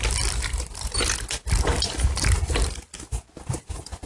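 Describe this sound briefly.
Bicycle tyres crunching over a gravel path, with dense crackling clicks and an uneven low rumble throughout.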